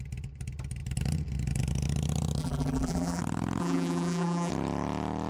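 Harley-Davidson V-twin motorcycle engine idling with rapid, even pulses, then revved sharply about half a second in. It is held loud, and its pitch climbs steadily as it accelerates toward the end.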